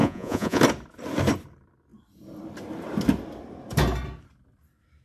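Metal tool chest drawers being moved on their slides, with tools rattling inside. There are short clattering bursts at first, then a longer slide about two seconds in that ends in a heavy thud about four seconds in as a drawer reaches its stop.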